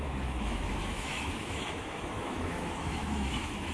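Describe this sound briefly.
City street traffic with wind buffeting the microphone: a steady rushing haze with a heavy low rumble, a tram and cars passing underneath.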